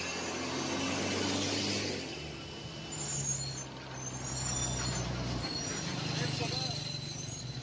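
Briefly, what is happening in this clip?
Heavy military trucks and armoured vehicles in a convoy, diesel engines running as they roll past.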